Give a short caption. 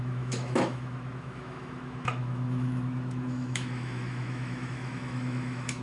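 Clicks and knocks of plastic covers and screws being refitted on a backpack blower.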